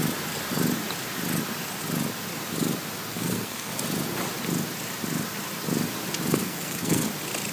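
Maine coon mother cat purring faintly, in an even rhythm of about two pulses a second.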